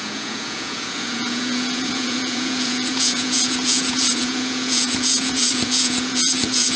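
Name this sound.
electric motor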